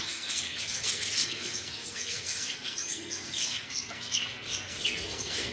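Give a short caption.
A flock of budgerigars chattering: a dense, unbroken mass of high chirps, warbles and squawks.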